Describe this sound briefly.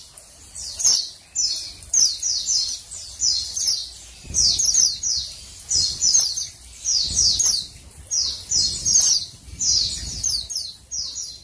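Female white-eye (pleci) calling.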